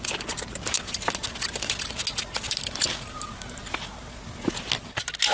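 Small clicks and knocks of side cutters working the battery pack's wires and nickel strips. About five and a half seconds in, a heat gun switches on: a loud, steady rush of air with a motor whine that rises quickly and then holds one pitch.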